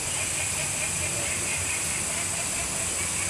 青蛙阿婆ㄟ家, 桃米里, Taiwan - Frog calls
Frog calls, Small ecological pool
Zoom H2n MS+XY